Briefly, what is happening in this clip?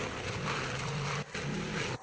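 A small engine drones steadily.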